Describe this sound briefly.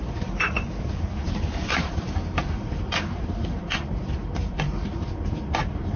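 Wooden spoon knocking and scraping in a frying pan while stirring a thick curry sauce with vegetables.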